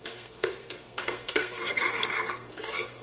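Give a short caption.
A metal spoon stirring food frying in an open pressure cooker, with a faint sizzle underneath. Several separate scrapes and knocks of the spoon against the pot are spread through the stirring.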